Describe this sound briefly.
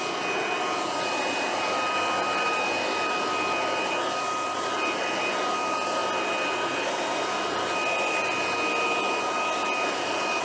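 Corded electric leaf blower running steadily, a rush of air with a high whine over it, blowing debris off artificial turf.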